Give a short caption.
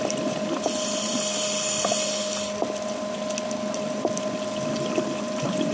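Scuba regulator breathing heard underwater.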